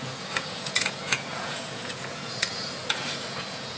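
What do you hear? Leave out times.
Spinach and lentil pakoras sizzling as they shallow-fry in oil in a nonstick pan, with a plastic spatula scraping and tapping against the pan as they are turned and lifted out.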